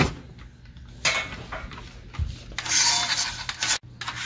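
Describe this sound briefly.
Toy RC monster truck's small electric motor and gears whirring in about seven short bursts as it is driven in spurts over a fabric bedspread.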